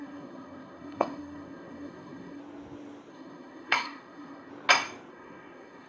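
Two sharp, ringing clinks of kitchen crockery or a utensil about a second apart, after a lighter knock a couple of seconds earlier, over a steady low hum.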